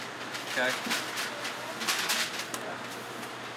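Fast-food counter room tone: a steady low hum of ventilation, with a few short spoken words about half a second in and a brief hissy noise about one and a half seconds in.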